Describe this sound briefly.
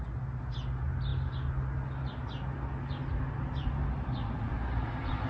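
A small bird chirping.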